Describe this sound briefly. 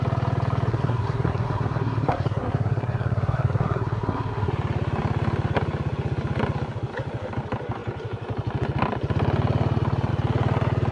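Small motorcycle engine running steadily as the bike is ridden along a rough dirt track.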